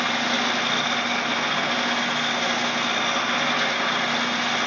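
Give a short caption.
Shopsmith running steadily, spinning a stainless steel tube as a rag polishes it: a constant hum with a high whine over an even rushing noise.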